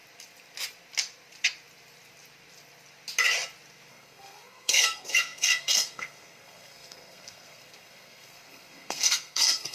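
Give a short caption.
Metal spoon and pan clinking and scraping against each other and a ceramic plate as spaghetti is served out.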